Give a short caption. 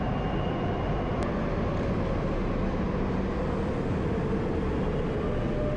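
Madrid Metro train at the platform, a steady rumble with a faint electric motor whine.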